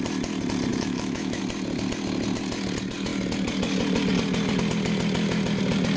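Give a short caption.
Jonsereds 80 two-stroke chainsaw running on a fast, steady idle with the throttle lock set.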